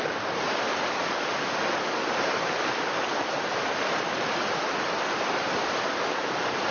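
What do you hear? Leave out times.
River rapids, with whitewater rushing steadily over rocks.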